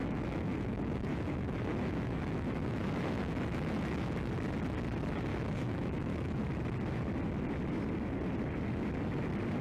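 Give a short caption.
Airflow rush and motor noise picked up by a camera riding on a Multiplex Easy Star RC glider in flight.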